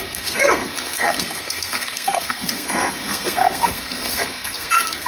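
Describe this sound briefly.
Three-week-old American Bully puppies lapping and smacking at wet mush.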